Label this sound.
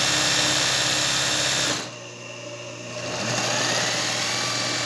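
sewing machine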